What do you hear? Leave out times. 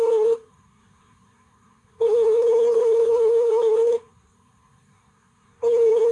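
Telephone ringback tone of an outgoing call: three steady rings at one low pitch.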